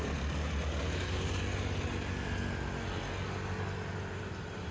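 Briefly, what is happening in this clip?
Scooter riding through city street traffic.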